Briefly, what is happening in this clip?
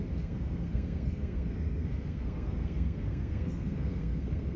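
Inside a moving passenger train: a steady low rumble of the wheels running on the rails, with occasional faint ticks.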